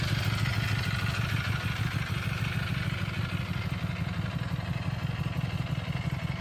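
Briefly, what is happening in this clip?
2018 Ducati Panigale V4S's 1103cc Desmosedici Stradale V4 engine idling steadily through its stock exhaust.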